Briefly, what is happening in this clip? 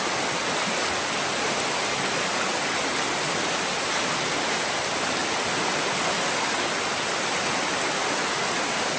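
River water rushing steadily, a dense even hiss of moving water.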